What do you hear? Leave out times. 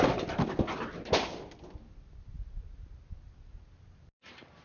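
An explosive charge blowing apart a microwave oven.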